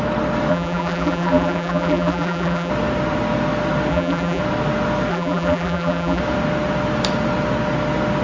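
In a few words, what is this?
room hum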